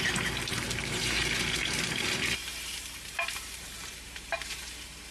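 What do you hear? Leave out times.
One egg sizzling in a square nonstick pan on a gas stove as it is stirred with chopsticks into scrambled egg, over a steady hum.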